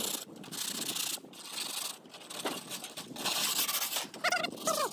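Rough scraping strokes of a hand tool on a hard surface, several in a row with short pauses between them. Near the end a brief high, wavering whine with a bending pitch cuts in.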